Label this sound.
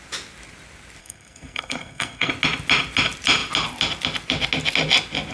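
knife cutting food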